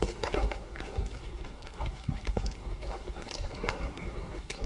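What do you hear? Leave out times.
A person chewing and biting food close to the microphone.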